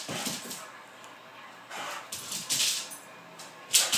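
A dog's paws scrabbling on a hardwood floor as it spins and lunges, in a few short bursts, the loudest near the end.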